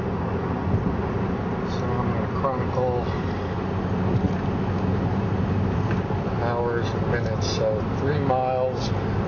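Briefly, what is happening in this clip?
Steady engine and road drone heard from inside a car's cabin while cruising on the highway.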